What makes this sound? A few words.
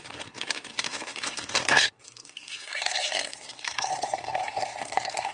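pouring into cup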